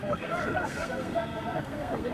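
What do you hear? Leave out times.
Rugby players shouting and calling to each other.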